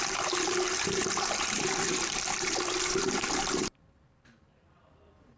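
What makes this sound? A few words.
rushing noise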